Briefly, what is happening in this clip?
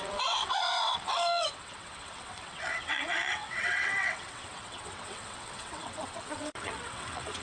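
Hmong black-meat chicken roosters crowing.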